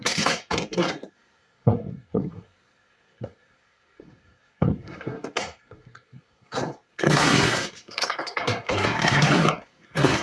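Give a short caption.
Football cleats stomping on and crushing a toy school bus on a wooden floor: irregular bouts of crunching and cracking plastic, with thuds of the studs on the boards.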